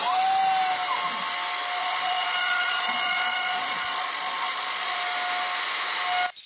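NymoLabs 710 W trim router, used as a CNC spindle, spinning up and settling into a steady high whine about a second in, running without cutting as the bit lowers toward the wood. The sound cuts off suddenly near the end.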